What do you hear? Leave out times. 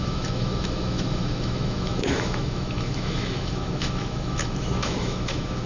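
A metal spoon stirring cooked ramen noodles in broth in a ceramic bowl.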